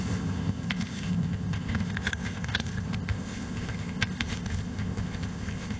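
Plastic model kit parts clicking and rattling as they are handled and fitted together: a scattering of small, sharp clicks at irregular intervals over a steady low hum.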